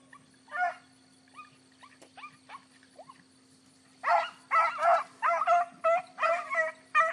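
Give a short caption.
Rabbit hounds baying in quick runs of barks.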